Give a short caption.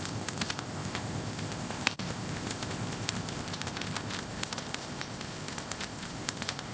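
Fire crackling: a steady low rush of flames with frequent, irregular sharp pops and snaps.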